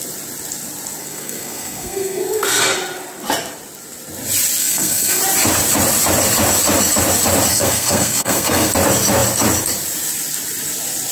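Steel spoon scraping and stirring thick pickle paste around a metal kadai, in quick repeated strokes of about four a second from about four and a half to nine and a half seconds in. Under it is a low hiss of the mixture frying in oil. About two and a half seconds in there is one sharp knock.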